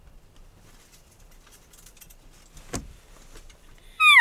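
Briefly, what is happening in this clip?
A few soft knocks and rustles.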